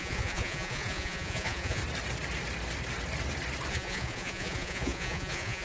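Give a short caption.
Steady background noise: a low hum under an even hiss, with no distinct events.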